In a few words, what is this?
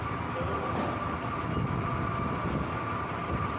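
motorcycle engine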